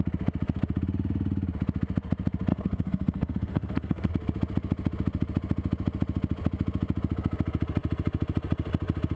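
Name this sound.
ATV engine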